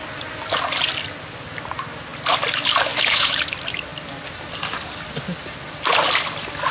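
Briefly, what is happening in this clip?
Marinated octopus sizzling on a wire grill over hot charcoal.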